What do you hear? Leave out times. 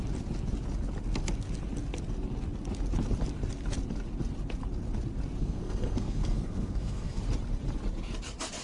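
Pet stroller rolling over pavement: a steady rumble from the wheels with a rattle of small clicks and knocks.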